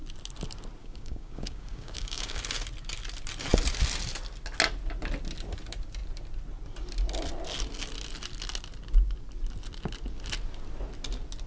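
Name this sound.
plastic film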